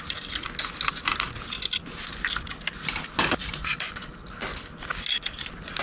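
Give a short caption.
Light, irregular metallic clicks and ticks of an Allen key working the bolts of a rear brake rotor guard on the caliper bracket, with the hand tool knocking against the metal parts.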